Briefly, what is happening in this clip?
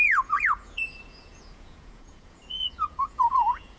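Superb lyrebird singing.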